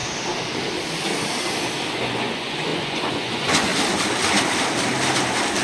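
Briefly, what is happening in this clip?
Water splashing and spraying through the perforated stainless-steel drum of a vegetable washer as it turns, a steady rushing noise.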